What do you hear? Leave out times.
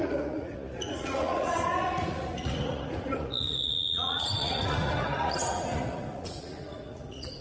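Volleyballs being struck and bouncing on a hardwood gym floor, sharp smacks echoing in a large hall, with players' voices calling out between them.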